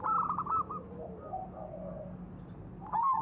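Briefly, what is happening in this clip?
Zebra doves (perkutut) cooing.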